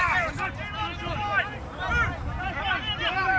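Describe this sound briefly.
Distant shouting voices on a rugby league ground: many short calls from players and onlookers overlapping through the whole stretch, with no nearby talk.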